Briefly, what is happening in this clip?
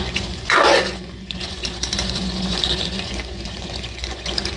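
Boneless chicken in thick masala sizzling in oil in a pot as a spatula stirs and scrapes through it.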